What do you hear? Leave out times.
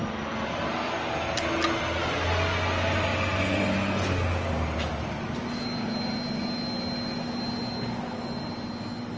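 Vintage Otis elevator car travelling: a steady machinery hum with the cab rumbling and rattling.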